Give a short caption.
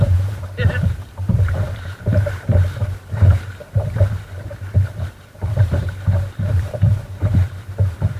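Water slapping and lapping against the hull of a sea kayak under way: a run of irregular low knocks and splashes.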